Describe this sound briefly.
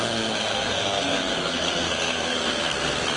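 Aircraft engines at an airfield.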